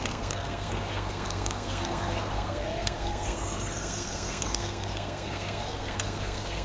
Poznan, Mateckiego street, kitchen - kitchen series: pot on a stove
a few drops of water got under a pot, exploding and sizzling as temperature was rising. later you get to hear the most unusual sounds of the heated meal.
Poznań, Poland, August 2013